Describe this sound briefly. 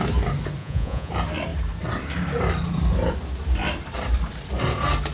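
Pigs making many short, irregular calls, over a steady low rumble.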